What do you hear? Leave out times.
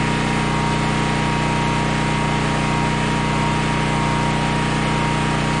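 Honda EB6500X generator's single-cylinder engine running steadily under load.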